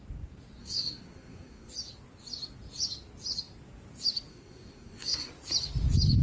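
A small bird calling with short, high chirps, about one every half second. From about five and a half seconds in, a louder low rumble covers the bottom of the sound.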